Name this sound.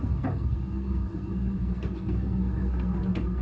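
cat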